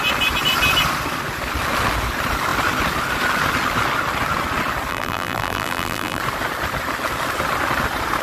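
Yamaha Lander 250's single-cylinder engine running at a steady cruise, mostly buried under wind rushing over the microphone at road speed.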